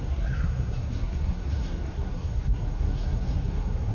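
Birds chirping and calling over a steady low rumble, with one short gliding call about half a second in and a single dull thump a little past halfway.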